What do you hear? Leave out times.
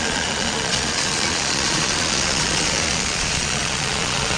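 Heavy diesel engine running steadily while a dump truck tips its load of earth.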